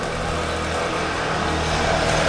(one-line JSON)
{"title": "Stalida, main promenade - welding, soccer and scooters", "date": "2012-09-30 13:06:00", "description": "loud cicada in a tree, a man welding the the railing of his balcony, soccer game on TV in a nearby bar, tourists cursing bikes along the promenade", "latitude": "35.29", "longitude": "25.43", "altitude": "5", "timezone": "Europe/Athens"}